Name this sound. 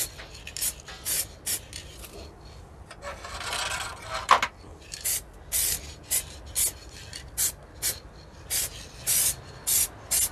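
spray can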